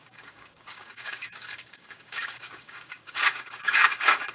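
Foil wrapper of a Panini Prizm football pack crinkling and tearing as it is pulled open by hand, in several crackly bursts that grow louder, the loudest near the end.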